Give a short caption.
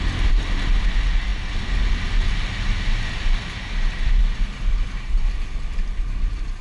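Motocross bike engine revving up and falling back again and again as the rider accelerates and shifts along a rough trail, with constant low wind rumble on a helmet-mounted microphone and occasional knocks from the bumps.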